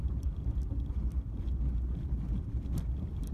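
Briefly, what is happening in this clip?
Car driving slowly on a gravel road, heard inside the cabin: a steady low rumble of engine and tyres, with scattered clicks and knocks over the bumps.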